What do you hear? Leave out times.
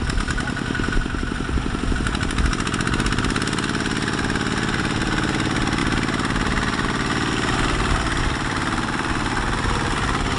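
Kubota power tiller's single-cylinder diesel engine running steadily under load as it pulls a loaded trailer through mud.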